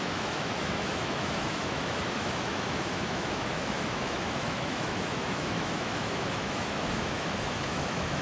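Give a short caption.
Steady rush of water from a waterfall and a rocky river.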